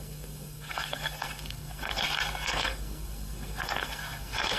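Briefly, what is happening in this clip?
Paper rustling as documents are handled and unfolded, in several short crinkly bursts, over a faint steady soundtrack hum.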